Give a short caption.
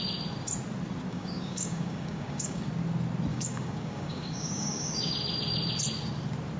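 Small bird singing.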